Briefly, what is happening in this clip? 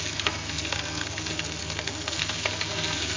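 Negi (Japanese long onion) and green pepper pieces sizzling in oil in a frying pan, steadily, as wooden chopsticks turn them.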